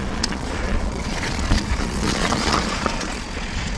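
Sonder Evol GX mountain bike rolling along a dirt trail: steady tyre rumble and noise with a few sharp clicks and rattles from the bike.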